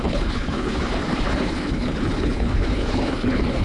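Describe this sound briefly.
Mountain bike ridden along a forest trail: continuous rolling rumble from the tyres and frame, with frequent rattling knocks as it goes over the rough ground.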